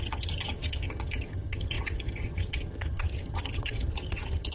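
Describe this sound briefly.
Kitten eating chunks of raw meat from a bowl: a steady, irregular run of small biting and chewing clicks, close to the microphone.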